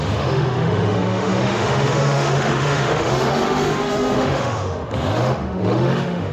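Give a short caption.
Off-road tuff truck engines revving hard while racing on a dirt track.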